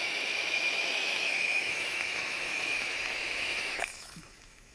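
Long direct-lung draw on a sub-ohm vape tank with a 0.3-ohm coil at 19 watts: a steady hiss of air pulled through the airflow and over the firing coil, with a faint whistle in it, cutting off about four seconds in.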